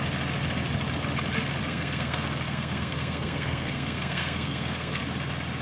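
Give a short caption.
Farmall Super H tractor's engine running steadily as it pulls a McCormick-Deering grain binder, the binder's mechanism clattering as it cuts wheat and ties it into bundles.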